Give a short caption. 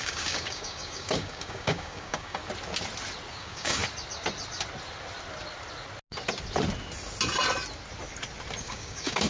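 Cooking at an open wood fire: scattered light clicks and knocks of a metal pot, lid and firewood being handled, over a faint steady background.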